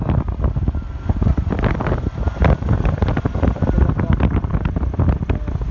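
Motorcycle riding along a road: engine and tyre noise under loud, gusting wind buffeting the microphone.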